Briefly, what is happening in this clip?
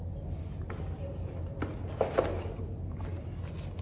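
Small plastic accessories being handled and set down on a desk: a few light knocks and taps.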